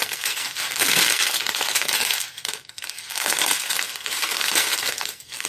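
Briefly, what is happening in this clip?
Strips of small plastic drill bags crinkling and crackling as they are handled. The crinkling comes in several stretches with short pauses between them.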